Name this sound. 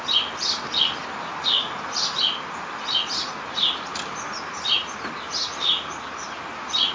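animal call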